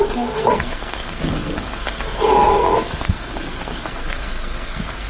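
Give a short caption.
Batter-coated potatoes deep-frying in hot oil, a steady sizzle.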